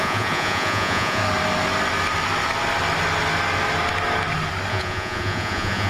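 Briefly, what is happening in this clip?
Dirt-track race car's engine heard from inside the cockpit, running loud and steady at racing speed, its pitch rising and falling a little as the throttle changes.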